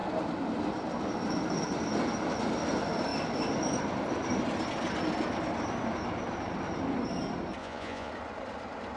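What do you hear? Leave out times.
British Rail Class 33 diesel-electric locomotives' Sulzer engines running as they move slowly along the station tracks.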